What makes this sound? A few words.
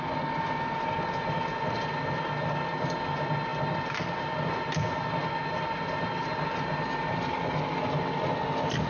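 lathe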